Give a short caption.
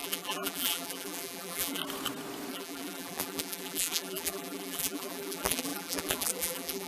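Scattered small clicks, taps and rustles of hands handling a strip of vinyl wrap and a paper template on a cutting mat.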